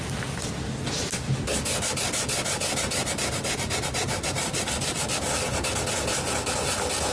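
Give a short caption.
A brush scrubbing charcoal into paper in quick, rhythmic back-and-forth strokes.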